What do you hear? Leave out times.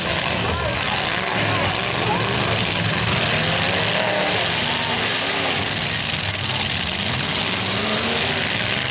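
Several demolition derby trucks' engines revving and running hard as they drive around a dirt arena, their pitch rising and falling throughout over the crowd's noise.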